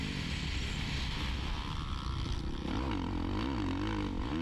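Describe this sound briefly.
Kawasaki KX450F motocross bike's 450 cc single-cylinder four-stroke engine at race pace, heard close up from on the bike, revving up hard and dropping off again and again through corners and down straights.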